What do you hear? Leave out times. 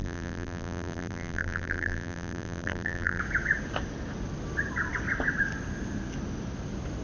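Lesser cuckoo (hototogisu) calling.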